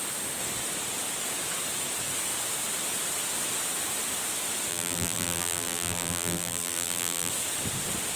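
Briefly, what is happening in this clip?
A tall waterfall pouring onto rocks close by: a steady, even rush of falling water.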